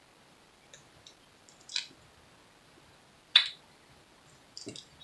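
Boiled crawfish shell cracked and peeled apart by hand: a few faint clicks and crackles, the sharpest about three seconds in.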